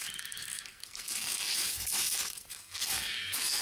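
Plastic bag and polystyrene packing peanuts crinkling and rustling as a boxed item is handled among them, in irregular bursts, the loudest about two seconds in and again about three and a half seconds in.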